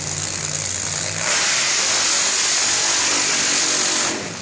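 Top Fuel Funny Car's supercharged nitro V8 idling with a steady low rumble. About one and a half seconds in, it goes to full throttle for a burnout, very loud for about three seconds, then drops back.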